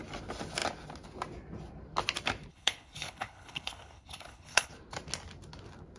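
Paper banknotes being handled: faint, irregular rustles and crisp snaps as a bill is folded and slipped into a clear plastic binder pouch.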